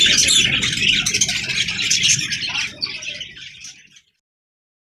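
A flock of lutino peach-faced lovebirds chirping and chattering, a dense stream of quick high-pitched calls that fades and stops about four seconds in.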